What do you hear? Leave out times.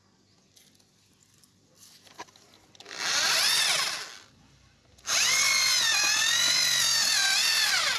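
Handheld electric drill driving a homemade twisted-bar auger into soil, run in three bursts.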